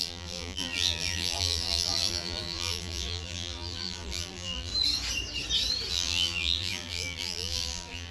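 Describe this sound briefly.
Many caged small birds chirping and twittering at once, a dense, constant chorus of short high calls.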